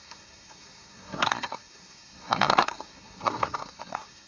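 Three short bursts of rapid clicking and rattling as a fishing rod and spinning reel are handled.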